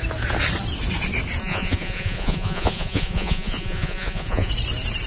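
Insects droning steadily at a high pitch, with a bird's fast trill of repeated notes about four and a half seconds in and light footsteps on a dry dirt path.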